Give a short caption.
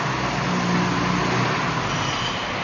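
1949 Willys wagon's engine idling, revved up and back down several times.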